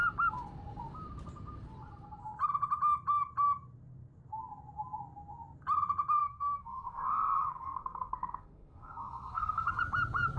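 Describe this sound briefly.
Female zebra dove (perkutut) calling for a male: short runs of rapid, stuttering coos, each a quick train of pulses, repeated again and again with brief gaps.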